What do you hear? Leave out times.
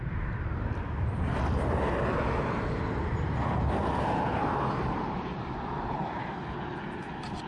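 A vehicle passing close by.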